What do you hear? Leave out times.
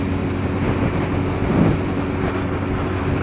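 Motorcycle engine running steadily at cruising speed, a constant low drone mixed with wind and road rush.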